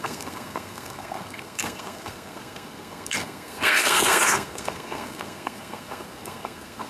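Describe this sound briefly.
Close-miked eating of rice and mustard greens by hand: soft chewing and mouth clicks, broken by a few short, louder hissing bursts such as slurps or sniffs.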